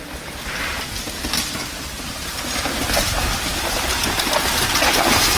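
Mountain bikes rolling down a rocky dirt trail: tyres crunching over gravel and stones, with scattered clicks and knocks. The sound grows louder as the riders come closer.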